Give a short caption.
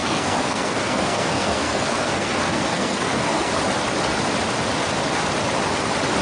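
Rapids of a small mountain river rushing over boulders: a steady rush of white water.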